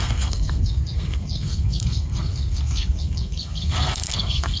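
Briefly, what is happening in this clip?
Outdoor ambience: a steady low wind rumble on the microphone.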